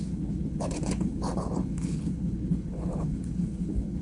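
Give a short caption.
Felt-tip marker drawn across paper in short, quick strokes, each a brief scratchy rasp, several in a row with short pauses between. A steady low hum runs underneath.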